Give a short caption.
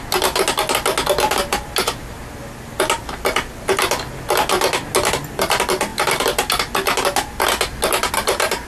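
IBM 5251 beam spring keyboard being touch-typed fast.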